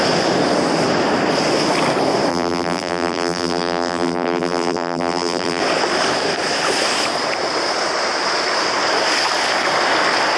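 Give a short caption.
Rushing, breaking river water churning around an open canoe as it plays on a standing wave, a steady noisy wash.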